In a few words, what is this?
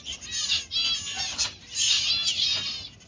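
aviary birds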